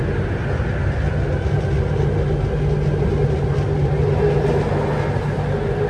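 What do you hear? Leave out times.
Metro train running along an elevated track, heard from inside the front car: a steady low hum and rumble.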